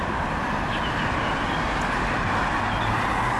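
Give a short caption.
City street traffic: vehicle engines and road noise in several recordings spliced together, with three brief dropouts where they are cut.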